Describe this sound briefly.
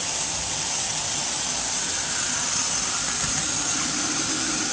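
Bathroom sink faucet running steadily, the water splashing over hair and into the basin as the hair is rinsed under the tap.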